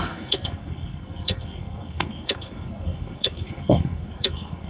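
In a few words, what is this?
timer ticking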